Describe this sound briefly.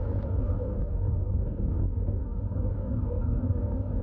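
Steady wind rumble on the microphone of a road bike ridden at racing speed, with a constant hum above it and no change for the whole stretch.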